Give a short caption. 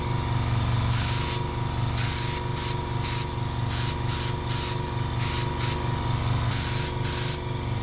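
Hand airbrush spraying suede paint, hissing in many short repeated bursts over a steady hum.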